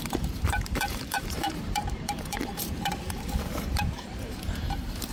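Cutlery clinking against dishes: light, irregular clinks a few times a second, each with a brief ring, over a low wind rumble on the microphone.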